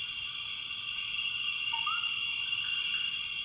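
Crickets chirring steadily, faint, like a night-time insect chorus. About one and a half seconds in comes a brief rising call.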